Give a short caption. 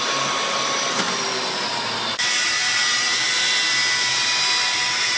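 Snik 10 hp electric chainsaw mill with automatic feed sawing pine: a loud, steady, high-pitched machine whine made of several even tones.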